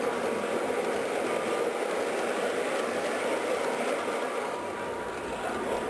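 O scale model train coaches rolling past on garden track, their metal wheels on the rails making a steady rolling noise. It eases slightly a little past halfway as the last coach goes by, then builds again near the end.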